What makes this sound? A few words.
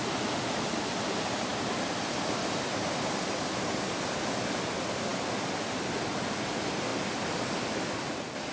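stream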